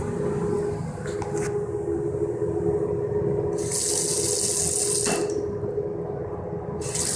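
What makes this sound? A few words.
sink faucet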